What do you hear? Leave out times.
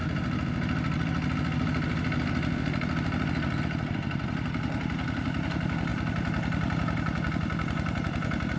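Single-cylinder diesel engines of two-wheel walking tractors running hard under load, hauling trailers of rice sacks through a harvested paddy field, with a fast, even firing beat.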